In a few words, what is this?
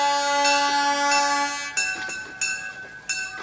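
train whistle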